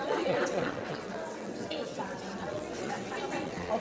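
A congregation's many voices chatting and greeting one another at once, overlapping with no single voice standing out.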